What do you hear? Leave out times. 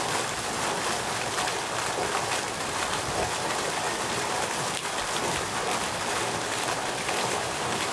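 Pond fountain jet splashing steadily back down onto the water: a constant hiss of falling water.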